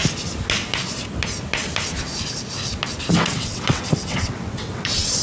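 Chalk on a blackboard while words are written: faint, irregular taps and short scratches. A longer scrape comes near the end as the heading is underlined.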